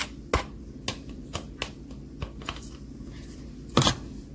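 Butter knife scooping plant butter from a plastic tub: a string of light clicks and scrapes, the loudest about four seconds in.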